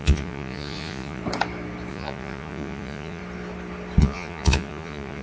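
A few sparse, sharp clicks from computer keys and mouse buttons, over a steady low electrical hum.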